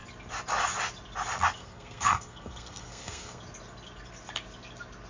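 Writing on a paper certificate: a handful of short scratchy pen strokes in the first two and a half seconds, then a fainter stroke and a few light ticks.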